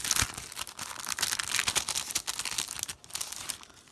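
Clear plastic packaging crinkling and rustling as sticker sheets are handled and slid out, in quick, dense rustles that stop just before the end.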